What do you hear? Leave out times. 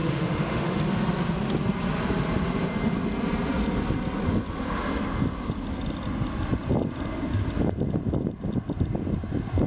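Airbus A320-232 jet with IAE V2500 turbofans climbing out at takeoff thrust and passing overhead.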